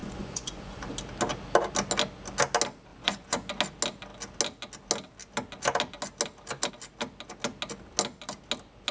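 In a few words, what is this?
ratchet wrench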